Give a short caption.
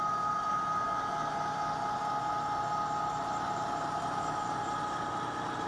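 Bridgeport milling machine running with its power quill feed engaged, the spindle's hole cutter plunging steadily into steel pipe. It makes a steady mechanical whine with the grinding noise of the cut.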